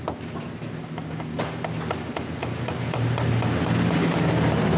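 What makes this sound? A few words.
connecting rod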